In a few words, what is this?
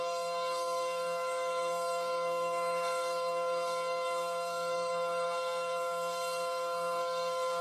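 warning siren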